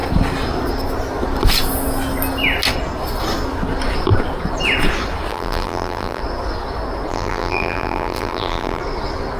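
Outdoor bush ambience with a bird giving short falling whistles a few times. Three sharp knocks or slaps come between about one and four seconds in, the loudest of them first.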